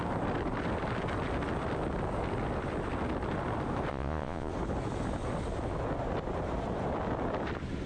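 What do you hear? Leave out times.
Heavy wind buffeting on an action camera's microphone on a road bike descending at speed.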